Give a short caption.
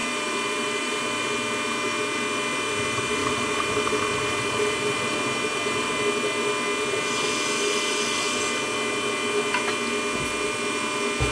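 A steady hum made of several fixed tones.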